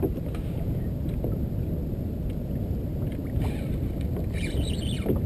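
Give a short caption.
Small waves lapping and slapping against a Native Ultimate kayak's hull, a steady low rumble.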